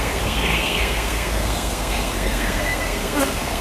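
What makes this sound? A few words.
insect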